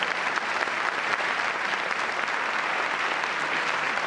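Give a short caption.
Audience applauding steadily at the close of a concert band's piece: dense, continuous clapping.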